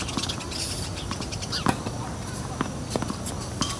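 Tennis balls being struck with racquets and bouncing on a hard court during a doubles rally: a scatter of sharp pops, the loudest about two seconds in, with several more in the last two seconds.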